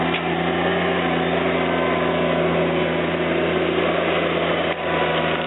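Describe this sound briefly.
John Deere 322 garden tractor's three-cylinder engine running steadily under load as the tractor pushes gravel with its front blade. Its pitch dips slightly a few times as the load changes.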